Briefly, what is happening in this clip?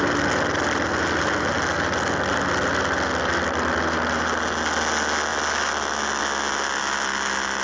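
Motorcycle engine running under way with wind rushing past the camera.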